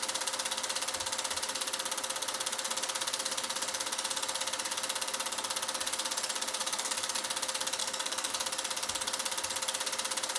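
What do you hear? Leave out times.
Cine film projector running: a steady mechanical whir with a constant hum and hiss.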